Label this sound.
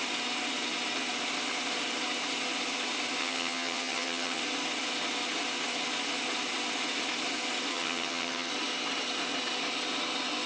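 mixer grinder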